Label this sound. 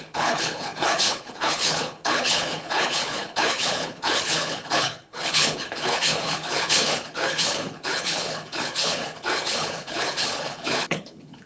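file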